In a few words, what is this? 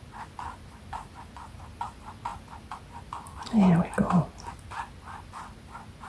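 paintbrush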